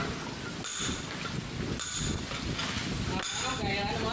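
A hammer striking metal three times, about a second and a half apart, each blow sharp with a short high ring.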